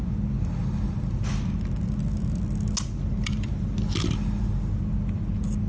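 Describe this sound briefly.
Small clicks and taps of a utility-knife blade and fingertips working at the edge of the plastic protective film on a battery charger's screen.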